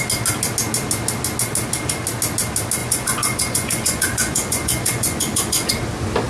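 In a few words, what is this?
paintbrush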